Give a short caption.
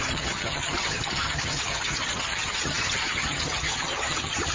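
Water from a fountain pipe pouring steadily into a round basin and splashing on its surface.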